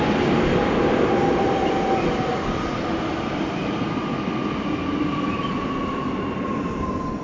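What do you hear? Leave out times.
Koleje Śląskie electric multiple unit running past.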